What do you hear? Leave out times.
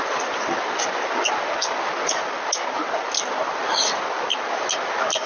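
Close-up wet mouth clicks and lip smacks of someone chewing soft food, about a dozen sharp irregular clicks, over a steady hiss of heavy rain.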